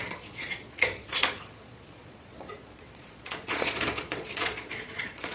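Scraping and light metallic clinking of a hand tool worked inside the hacksaw-cut end of a copper pipe to remove the burrs. It comes in two spells, with a pause of a second or two in the middle.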